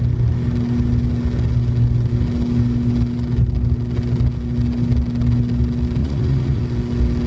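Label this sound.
turboprop aircraft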